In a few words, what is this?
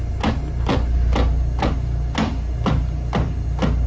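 foot kicking metal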